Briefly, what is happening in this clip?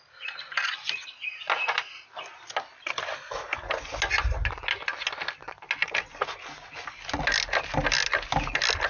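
Ratchet wrench clicking as the master cylinder's mounting nuts are run off with a deep-well 13 mm socket on an extension.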